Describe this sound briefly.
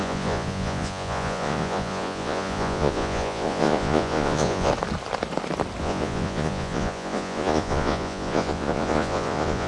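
Heavy nor'easter rain falling hard and steadily, swelling louder a few times, with gusts of wind rumbling on the microphone.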